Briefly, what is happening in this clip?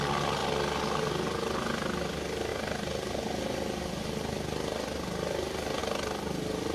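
Helicopter running close by as it descends and sets down: a steady, loud rotor chop with the turbine's whine over it.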